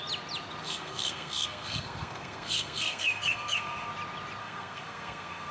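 Red-bellied woodpecker calling: two quick series of short, sharp, falling notes, about four or five a second, the second series louder.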